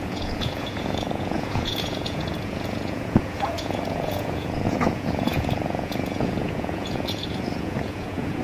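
A kitten purring faintly while it plays, with a few soft rustles and scratches of its claws on cloth.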